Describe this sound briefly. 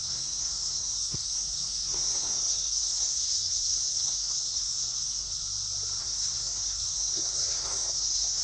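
Shallow creek water flowing and trickling, with a few faint light splashes, under a steady high-pitched hiss.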